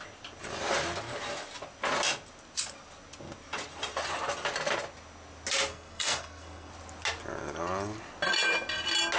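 A metal spoon clinking and knocking against a metal cooking pot while seasoning is added and a curry is stirred, with a scrape rising in pitch and a burst of ringing clatters near the end.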